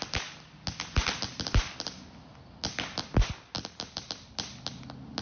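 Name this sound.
firework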